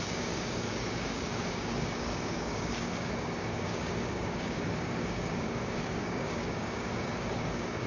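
Steady high-pitched insect chorus holding one even pitch over a constant background hiss, with a couple of faint ticks midway.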